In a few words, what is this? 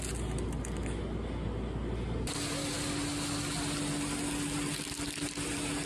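ambient noise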